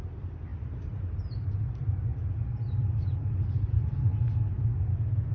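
Low rumble of a passing vehicle, swelling from about half a second in and loudest past the middle. Small birds give a few faint high chirps.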